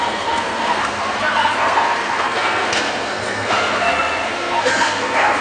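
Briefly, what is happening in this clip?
Dogs barking and yipping here and there over steady crowd chatter, a continuous busy din.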